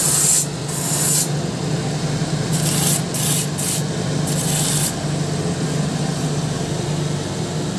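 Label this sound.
sanding machine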